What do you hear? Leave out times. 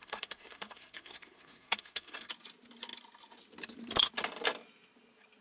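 Hand tools working at the metal screws and canopy of a ceiling light fixture: a steady scatter of small irregular clicks, taps and rattles.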